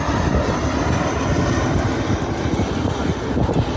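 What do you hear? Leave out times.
Steady rushing noise of riding a bicycle on a road: wind buffeting the camera microphone, over tyre and road noise.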